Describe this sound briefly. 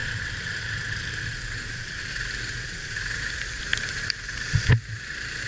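Sealed Predator 212 single-cylinder engine of a dirt-track racing kart running, heard from the kart itself.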